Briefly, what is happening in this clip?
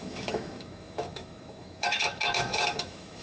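Sharp metallic clicks and ringing clinks as the cast aluminum heated bed plate and its standoff hardware are handled.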